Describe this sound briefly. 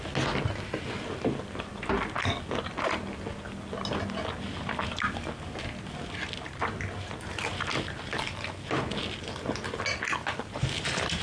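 Close mouth sounds of a person chewing and biting fried pork chop and rice, with irregular sharp crunches and smacks.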